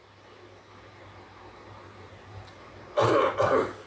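A man coughs twice in quick succession close to a microphone, about three seconds in. Before the coughs there is a pause with only a low steady hum.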